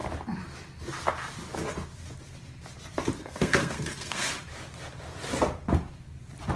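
Shrink-wrapped cardboard boxes being handled and set down: irregular plastic crinkling and rustling with light knocks.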